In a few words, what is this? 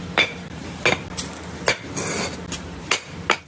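water pouring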